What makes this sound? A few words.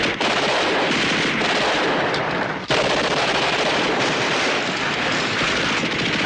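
gunfire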